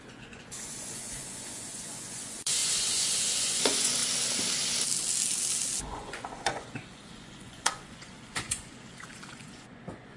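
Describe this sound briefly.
Food sizzling on an electric grill plate.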